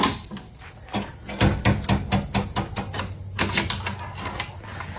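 Sharp clicks and knocks in a quick, irregular run, densest through the middle, as a plywood door panel and its metal hardware are handled and fitted against the steel cage of an IBC tote.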